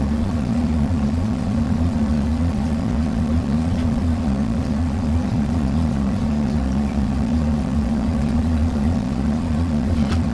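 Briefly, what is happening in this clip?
Steady low mechanical hum with a strong constant tone, and a few faint light ticks.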